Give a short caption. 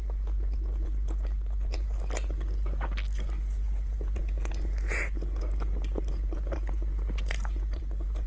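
A person biting into and chewing soft, cream-filled mochi balls: many small wet clicks and smacks of the mouth at irregular intervals, over a steady low hum.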